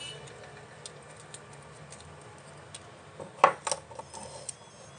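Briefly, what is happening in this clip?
Small plastic phone parts clicking and knocking against a wooden workbench as they are handled and set down.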